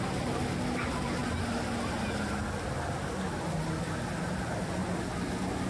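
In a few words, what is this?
water park ambience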